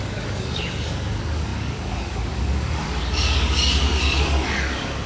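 Crows cawing a few times, with a cluster of calls around the middle, over a low rumble that swells at the same point.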